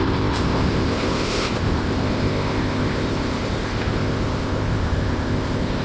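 Loud, steady rush of turbulent river water churning below a dam's gates, with wind buffeting the microphone.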